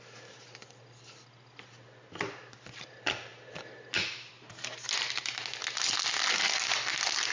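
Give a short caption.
A few short snaps of trading cards being handled and set down.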